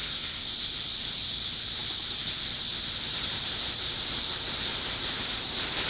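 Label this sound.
hiss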